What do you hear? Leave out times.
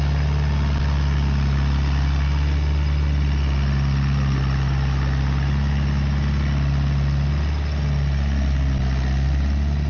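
New Holland TD80 tractor's diesel engine running steadily under load as its rear implement works wet paddy mud.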